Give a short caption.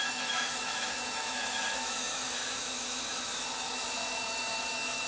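Laguna 14|12 bandsaw running steadily with a high whine while its blade cuts dovetail tails in half-inch cherry, with a few brief louder moments as the cut goes on.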